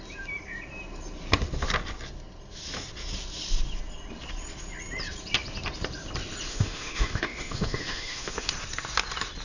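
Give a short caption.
A sheet of origami paper being handled and folded, with rustles and sharp crinkling clicks now and then as folds are pressed down. Birds chirp throughout in the background.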